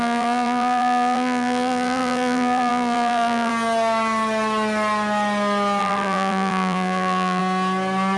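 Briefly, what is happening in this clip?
Chrysler Hemi V8 engine driving an air raid siren runs steadily.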